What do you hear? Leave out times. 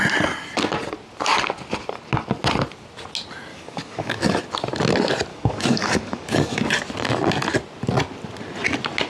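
Freeze-dried meal pouch crinkling as its zip seal is pulled open.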